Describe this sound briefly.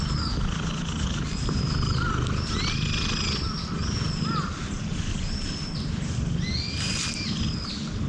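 Orange-and-white cat purring steadily while its chin is scratched.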